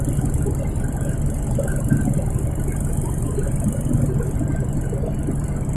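A steady low mechanical hum under an even high hiss, with faint scattered light taps.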